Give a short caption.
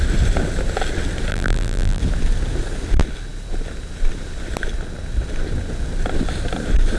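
Wind rumbling on a handheld microphone, with footsteps swishing and crunching through tall dry grass in an uneven walking rhythm.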